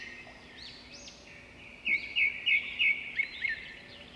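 Small birds chirping steadily in the background, with a louder run of about six quick, sharp chirps about two seconds in.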